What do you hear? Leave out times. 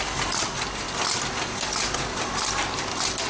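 Automatic labeling machine running: a steady motor and conveyor hum with frequent irregular clicks and clatter as small gum tubes pass through the label applicator and hold-down belt.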